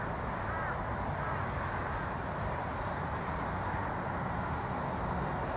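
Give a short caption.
Steady roar of distant road traffic, with a few faint short bird calls now and then.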